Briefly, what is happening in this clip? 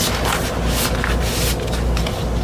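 Cardboard and paper sleeves rustling and sliding as a vinyl record is put back into its album jacket.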